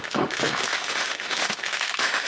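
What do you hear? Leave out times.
A mini-figure blind box being opened by hand: the cardboard box pulled apart and its blue plastic inner bag crinkling and crackling as it is handled and torn, a continuous run of small crackles.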